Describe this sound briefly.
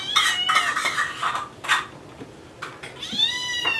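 Young kittens meowing insistently to be fed.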